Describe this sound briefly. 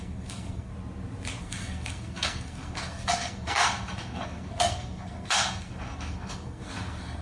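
Wooden toy railway trains and track pieces knocking and clacking as they are handled: a handful of separate sharp knocks.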